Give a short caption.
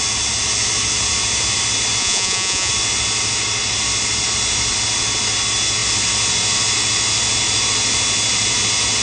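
Grinding-wheel motor of a miniature Sherline-based CNC cam grinder running steadily, a constant high whine over a hiss.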